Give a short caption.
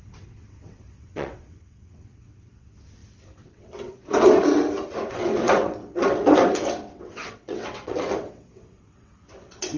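Rear sheet-metal fender pan of a Cub Cadet 126 garden tractor being worked loose and lifted.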